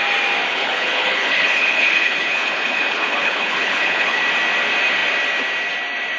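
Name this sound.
aircraft engine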